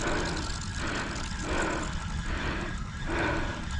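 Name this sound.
fishing reel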